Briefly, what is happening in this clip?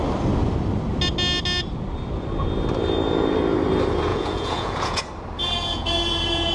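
Motorcycle riding along a road with steady engine, road and wind noise on the microphone.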